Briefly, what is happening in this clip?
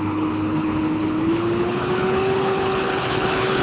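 Heavy Tata multi-axle diesel truck labouring slowly through deep mud, its engine running loud and steady.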